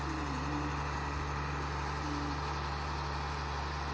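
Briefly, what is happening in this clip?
A John Deere Turbo 6620 combine's turbocharged diesel engine runs steadily as the combine pulls out.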